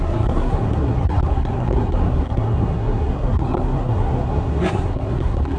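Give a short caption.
Cab noise of a heavily loaded semi truck driving: a steady drone of engine and road with a faint steady whine.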